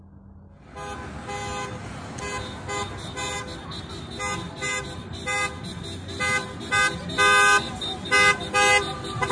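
Car horns honking again and again in passing street traffic: many short toots and a longer blast near the end, celebratory honking for a national day. The honking starts about half a second in.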